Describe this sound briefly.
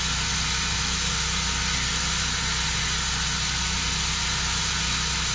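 A sawmill's 30-horsepower Kohler engine running steadily at idle, with no change in speed.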